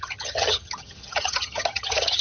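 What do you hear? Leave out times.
A dry sand-cement block crumbled by hand into a steel tub of water: continuous gritty crumbling with splashing and dripping as chunks and sand fall into the water.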